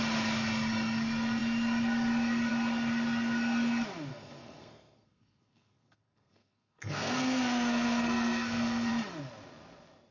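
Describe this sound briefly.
Countertop blender motor running in two bursts.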